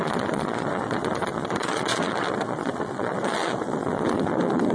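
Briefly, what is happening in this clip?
Wind buffeting a phone's microphone in a loud, uneven rush, with a motor vehicle running underneath.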